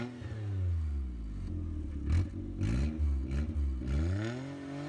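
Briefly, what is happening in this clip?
Maruti 800's three-cylinder engine revved through a custom valvetronic exhaust, its pitch rising and falling several times with sharp clicks between the revs.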